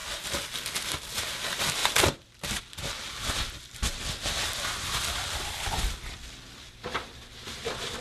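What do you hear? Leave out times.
Plastic packaging wrap crinkling and rustling as a ceramic shaving mug is unwrapped by hand, in uneven handfuls with short pauses.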